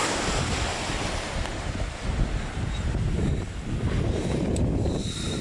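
Wind buffeting the microphone in uneven gusts, over the wash of sea surf.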